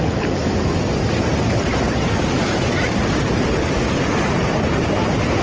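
Waves breaking and washing up over sand in a steady rush of surf.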